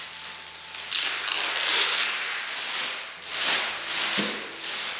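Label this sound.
plastic bag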